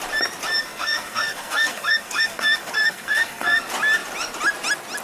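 A small animal's repeated short, high-pitched calls, about three a second, coming faster near the end, with a few faint clicks among them.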